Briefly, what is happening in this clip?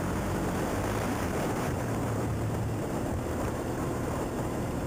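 Off-road vehicle engine running hard with heavy rushing noise on the vehicle-mounted microphone.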